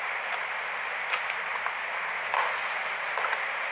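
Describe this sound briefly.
A few sharp small clicks and knocks of a plastic handguard and tools being handled at a motorcycle handlebar.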